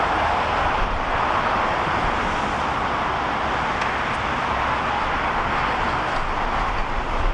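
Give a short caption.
A steady, loud roar of engine noise around the airport, from jet aircraft and passing road traffic.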